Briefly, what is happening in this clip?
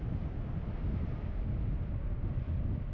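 Wind buffeting a helmet-mounted action camera's microphone as a bicycle coasts downhill at speed: a steady low rumble.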